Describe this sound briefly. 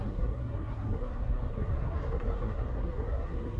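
Mountain bike riding fast on a dirt trail.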